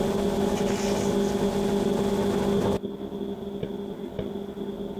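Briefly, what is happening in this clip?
A steady low hum with a hiss over it.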